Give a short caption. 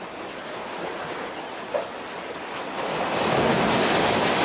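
Sea wind and surf.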